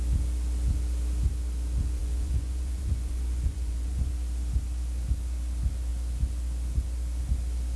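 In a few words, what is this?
electrical hum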